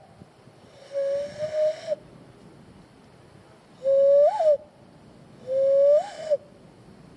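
Cupped-hand whistle: air blown across the thumbs into cupped hands, giving four hollow, owl-like hoots, each under a second long, with a pause between pairs. Each note rises slightly in pitch, and most end in a quick upward flick.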